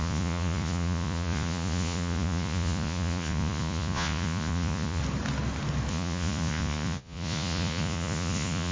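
Fully involved house fire: flames crackling with scattered sharp pops, and water from an aerial master stream hissing and pattering down, over a steady low hum of fire apparatus engines. The sound drops out for an instant about six and a half seconds in.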